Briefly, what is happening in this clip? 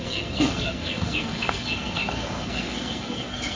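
Reversing warning beeper on a Mahindra Bolero SUV.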